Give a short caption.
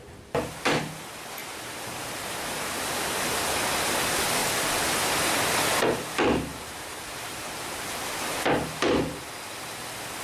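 Steel chisel struck with a hammer, chopping into maple to clear out a mortise between drilled holes.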